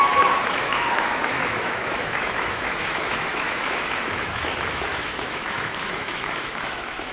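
Audience applauding after a performance, a dense steady clapping that slowly dies down toward the end.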